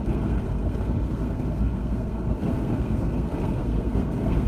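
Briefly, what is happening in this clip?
Car driving on a rain-wet highway, heard from inside the cabin.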